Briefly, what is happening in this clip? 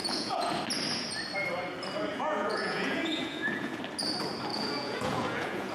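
Basketball game on a hardwood gym floor: a ball bouncing, sneakers squeaking in short high chirps, and players shouting indistinctly.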